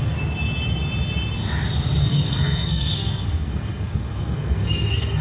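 Whole lote fish (Bombay duck) frying in hot oil in a nonstick karai, a steady sizzle over a low rumble. The fish are browned and nearly done.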